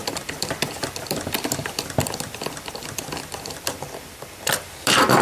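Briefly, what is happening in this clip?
Plastic clicks and knocks from a Holden VDO instrument cluster being handled and fitted together by hand.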